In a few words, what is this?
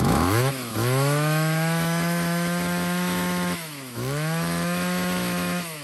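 brush cutter engine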